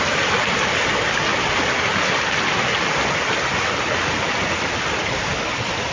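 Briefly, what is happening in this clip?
Park fountain running.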